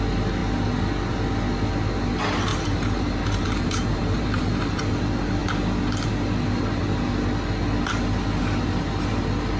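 Chocolate coffee beans clicking lightly against a small stainless steel bowl as gloved fingers pick them out: a handful of scattered small ticks, with a brief rustle about two seconds in, over a steady low hum.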